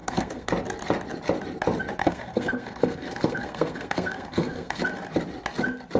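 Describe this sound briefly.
Homemade spring pole lathe in use: a wooden blank spinning back and forth while a turning tool scrapes and clicks against it in a busy clatter.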